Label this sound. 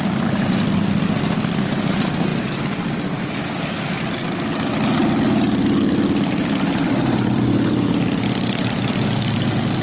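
motorcycle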